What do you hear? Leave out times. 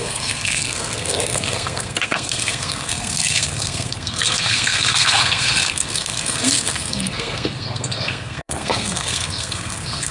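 A stream of running water pours and splashes onto a gutted stingray in a metal basin. Small wet splashes and clicks come from hands washing out the fish's body cavity.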